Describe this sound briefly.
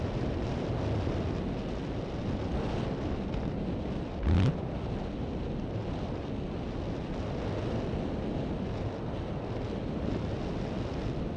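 Wind rushing over the microphone of a drone's onboard camera in flight.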